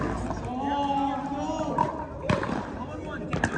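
A voice holds one drawn-out, steady note for about a second, then a couple of sharp pickleball paddle hits on the plastic ball as a rally goes on.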